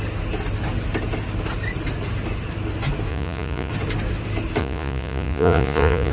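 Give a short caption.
John Deere 8RX tractor's engine running steadily under load, heard from inside the cab, while it pushes through floodwater with water washing around the front.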